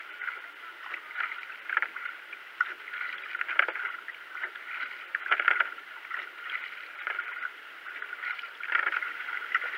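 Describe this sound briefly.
Racing kayak being paddled.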